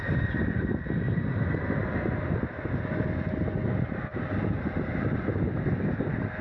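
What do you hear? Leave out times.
Boeing 717's two BMW Rolls-Royce BR715 turbofans at takeoff power during the runway roll.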